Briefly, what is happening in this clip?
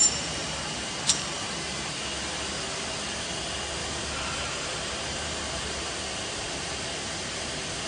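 A steel pry bar levering the feeder frame of a laminating machine, giving about eight irregular metallic clinks and knocks against the machine's base and the concrete floor.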